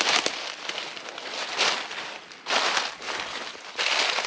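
Footsteps crunching through dry fallen leaves, about four steps roughly a second apart.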